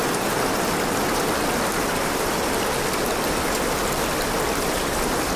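Shallow stream water flowing steadily over gravel and stones.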